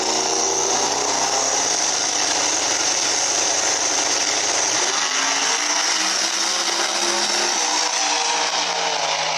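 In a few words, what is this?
drag car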